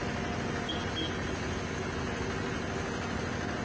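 A steady, engine-like rumbling noise with two short high blips about a second in.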